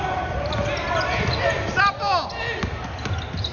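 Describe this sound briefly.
Basketball being dribbled on a hardwood gym floor, with sneakers squeaking and a steady chatter of players' and spectators' voices echoing around a large gymnasium.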